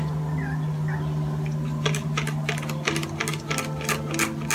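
Plastic trigger spray bottle of vinegar pumped over and over, a quick run of clicking spritzes about three or four a second, starting about two seconds in.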